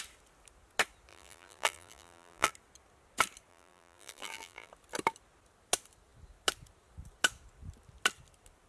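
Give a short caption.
A Survival Lilly APO-1 fixed-blade bushcraft knife being batoned through wood.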